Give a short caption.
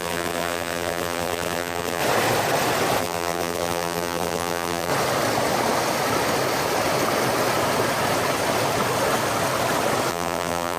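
Shallow rocky creek running over small cascades and riffles: a steady rush of flowing water.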